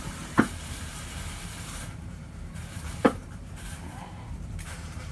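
Electric guitar rig left live between bursts of noise: a steady low amplifier hum and hiss, with two sharp pops, about half a second in and again nearly three and a half seconds in.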